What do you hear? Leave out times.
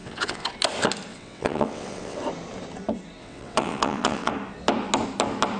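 Small hammer tapping fasteners into a wooden canvas stretcher bar. Scattered single strikes.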